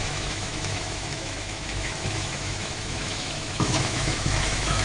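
Chicken pieces deep-frying in oil in a wok: a faint, steady sizzle, with a low hum underneath. About four seconds in it gets a little louder as a spatula stirs the pieces.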